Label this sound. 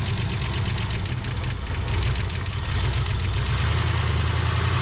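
car engine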